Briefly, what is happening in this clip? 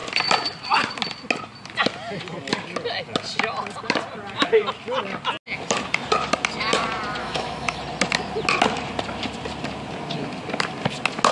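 Pickleball rallies: paddles hitting the plastic ball in sharp, irregular hits, with players' voices in the background.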